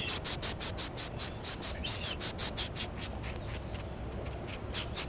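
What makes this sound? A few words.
baby bird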